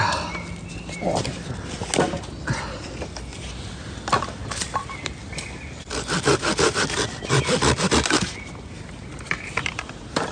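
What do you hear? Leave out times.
Dry sticks and twigs being snapped and broken for fire kindling: sharp cracks at irregular intervals.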